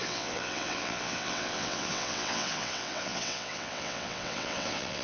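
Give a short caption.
Locomotive-hauled container freight train passing at speed.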